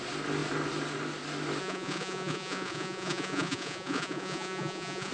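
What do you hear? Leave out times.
Drum coffee roaster running steadily during a dark roast: a constant low motor and fan hum with the beans tumbling in the turning drum.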